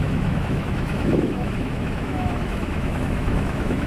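Steady low rumble of boat engines running as the rafted boats motor forward, with a faint brief swell just over a second in.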